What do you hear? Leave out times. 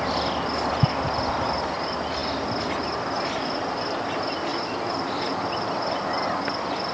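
Cricket chirping steadily in an even, high-pitched pulse, with scattered short higher calls now and then over a faint steady outdoor hiss.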